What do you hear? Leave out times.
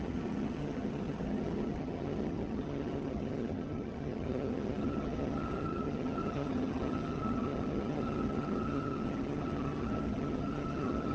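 Siemens SD-160 light rail car running through a tunnel, heard from inside the front cab: a steady rumble of wheels on rails with a low hum.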